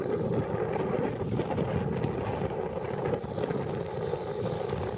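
Steady rush of river rapids, with wind buffeting the microphone.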